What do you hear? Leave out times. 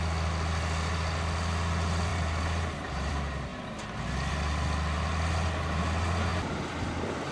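Heavy diesel engine of earthmoving equipment running steadily.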